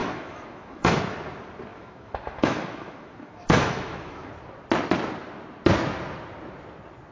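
Large aerial firework shells bursting high overhead: about nine sharp bangs, some in quick pairs, each trailing off in a rolling echo. The last comes about five and a half seconds in and dies away.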